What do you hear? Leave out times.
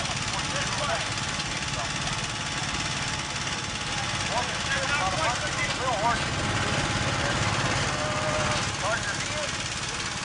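Small engine of a custom Gravely tractor grader running steadily under load as it pulls its blade through the dirt.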